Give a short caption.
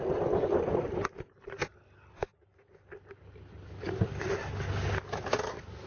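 Off-road truck running, heard from inside the cab as a steady rumble and rush.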